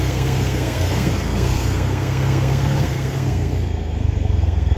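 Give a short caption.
Honda trail motorcycle's engine running as the bike rides through shallow floodwater, with water splashing under the wheels.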